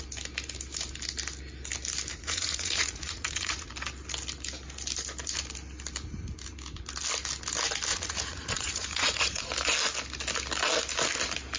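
Foil wrapper of a 2004 Topps baseball card pack being torn open and crinkled by hand, a dense crackle that gets louder in the second half.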